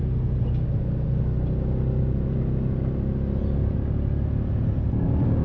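Engine of a side-by-side off-road utility vehicle running steadily as it drives along a dirt track.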